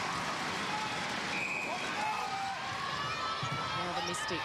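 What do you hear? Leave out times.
Large indoor arena crowd cheering steadily after a home goal, many voices blended together.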